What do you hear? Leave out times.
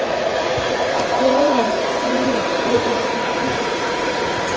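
Handheld hair dryer blowing steadily as it dries a dog's coat.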